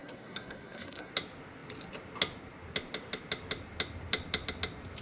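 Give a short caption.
Hand ratchet wrench clicking as bolts on the supercharger are run down.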